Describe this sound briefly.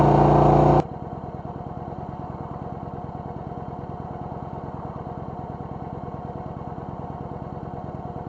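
Motorcycle engine running steadily while riding.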